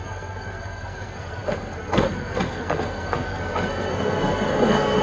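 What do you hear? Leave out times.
Renfe class 333 diesel-electric locomotive approaching, the running of its V16 diesel engine growing steadily louder, with a steady high whine.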